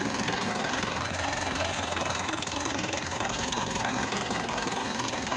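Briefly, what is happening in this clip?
TAFE Gajraj 5900 DI tractor's diesel engine idling steadily.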